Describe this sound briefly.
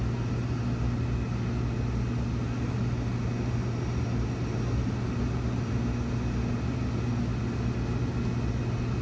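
Propeller airplane's engine and propeller droning steadily in cruise, heard from inside the cabin: a constant low hum with a rushing haze over it.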